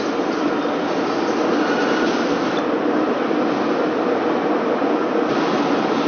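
Steady machinery din of a heavy-equipment assembly plant floor, with scattered light clatter from metal parts.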